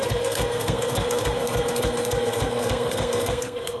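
Domestic sewing machine running at a steady speed, its motor humming under an even rhythm of needle strokes while it stitches binding through a quilted table runner.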